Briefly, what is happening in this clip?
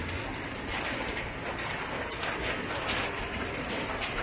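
Heavy rain falling on a paved street and roofs: a steady hiss thick with small drop hits.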